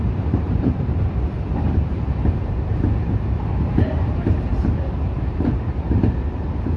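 Electric commuter train running along the track, heard inside the driver's cab: a steady low rumble with frequent, irregular clicks from the wheels on the rails.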